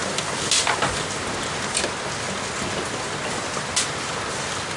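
A faint, steady hiss, with a few light clicks and knocks from camping gear being handled: about one half a second in, one near the middle and one past halfway.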